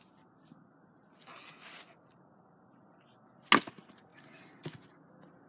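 A single sharp crack as an axe strikes a log a little under three and a half seconds in, followed about a second later by a lighter knock. Before the blow there is a brief patch of rustling in dry leaves.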